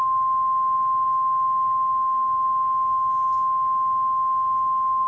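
NOAA Weather Radio's 1050 Hz warning alarm tone: one loud, steady, unbroken pure tone. It signals that a warning broadcast, here a severe thunderstorm warning, is about to follow.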